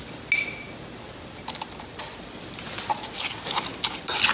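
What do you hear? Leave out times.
Metal spoon clinking and scraping against a glass Pyrex measuring cup while a wet seasoning sauce is spooned in and stirred. The clinks are irregular and sharp, and one rings briefly.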